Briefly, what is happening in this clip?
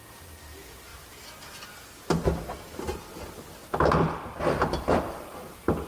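Thin metal head-unit mounting sleeve being handled and pushed into a stereo opening in a cab roof panel: scattered clicks, knocks and light scrapes.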